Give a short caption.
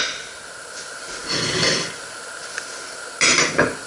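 Kitchen handling sounds: scattered knocks and clatters of metal tongs, a pot holder and a steel pot being moved and set down on a wooden worktop, with a couple of short stretches of rustling between them.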